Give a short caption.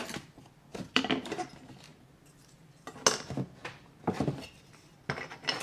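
White plastic parts of a 1/25-scale model car kit clattering and rattling on their parts trees as they are handled and set down on a cutting mat, in about six short bursts with brief quiet between.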